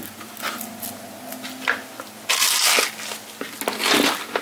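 A bite into a slice of crisp buttered spelt toast about two and a half seconds in, giving a loud crunch, followed by a few more crunches while chewing.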